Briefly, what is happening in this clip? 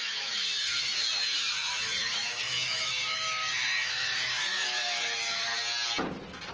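TCM angle grinder running steadily under load.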